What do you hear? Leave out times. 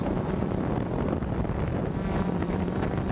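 Camera drone hovering: its motors hum steadily at a low pitch under wind noise on the onboard microphone.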